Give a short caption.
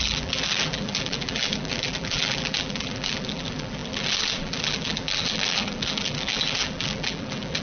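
Black V-Cube 5x5 puzzle cube being turned layer by layer through a solve: a continuous patter of short plastic clicks and clacks from the moving layers.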